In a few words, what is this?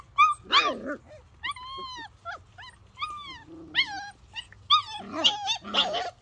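puppy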